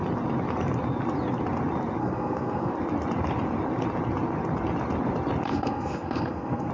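Steady rumble of wind and tyre noise from a bicycle rolling along a road. About two-thirds of the way through, a brief cluster of short, sharp, high-pitched sounds stands out as the loudest thing.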